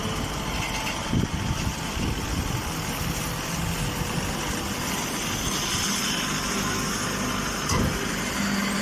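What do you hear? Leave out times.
Straw baler's motor and hydraulic power unit running steadily.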